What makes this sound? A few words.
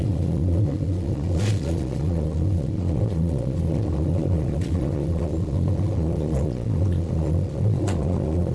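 gondola lift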